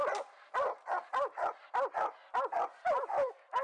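Mountain curs barking treed at the base of a tree, a fast, loud string of barks, about three or four a second. They have put game up the tree, which the hunter names as a raccoon.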